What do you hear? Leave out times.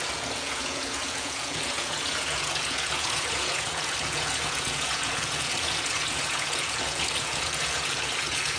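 Bathtub tap running steadily, a continuous rush of water pouring into the bath.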